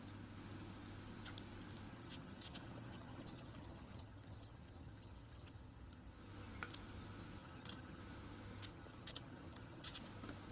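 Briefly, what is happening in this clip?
Red canary chick begging for food while being hand-fed.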